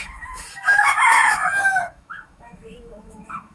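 A rooster crowing once, about a second in, a single call of just over a second.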